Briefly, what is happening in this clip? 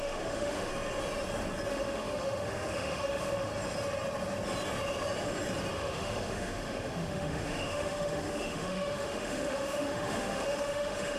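Norfolk Southern freight train rolling past at a road crossing: a steady rumble of wheels and cars.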